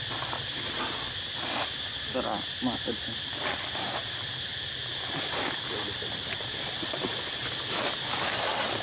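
Insects calling in a steady high drone, with a few short clicks and faint brief voice-like sounds around the middle.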